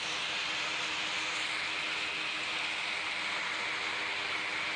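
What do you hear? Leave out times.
Case IH 7088 Axial-Flow combine running under load while cutting soybeans: a steady engine and threshing-machinery sound with a high whine over it, passing close by.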